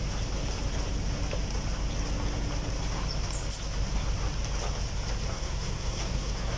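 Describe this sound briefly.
Light rain falling steadily on wet pavement.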